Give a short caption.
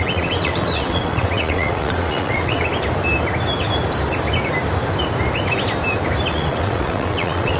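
Birds chirping in many short, high notes, some sliding in pitch, scattered throughout. Underneath is a steady rushing background noise.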